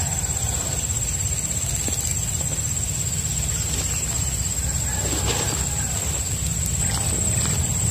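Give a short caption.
A steady, high-pitched drone of insects, over a low background rumble, with a few faint clicks and rustles scattered through.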